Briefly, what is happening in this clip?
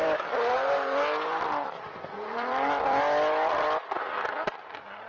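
Drift car sliding through a corner, its engine revving hard in repeated rising pulls while the spinning rear tyres screech and smoke.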